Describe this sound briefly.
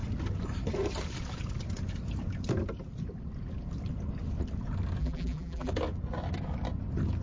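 Small fishing boat on the water.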